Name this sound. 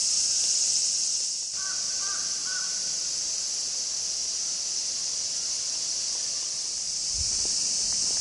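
cicada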